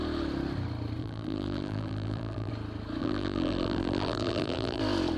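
Yamaha TTR125 dirt bike's small single-cylinder four-stroke engine running as it is ridden, the revs rising and falling with the throttle. The loudest is a rev that climbs and drops back about four seconds in.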